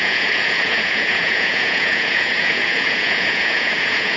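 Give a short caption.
Small waterfall cascading over rocks in a mountain stream: a steady, unbroken rush of water.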